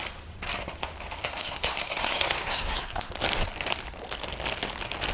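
Clear plastic clothes packaging crinkling and rustling as it is handled and pulled through a pile of garments, with one louder crackle about three and a half seconds in.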